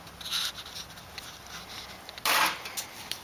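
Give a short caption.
Metal parts of a waste oil burner's nozzle line assembly and hand tools clinking and knocking on a metal workbench as the assembly is taken apart by hand. Scattered light clicks, with a few louder knocks spread through.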